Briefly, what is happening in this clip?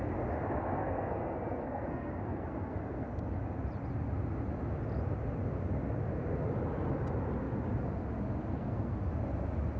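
Twin-engine jet airliner climbing out just after lift-off, its engines at takeoff power giving a steady, loud rumble.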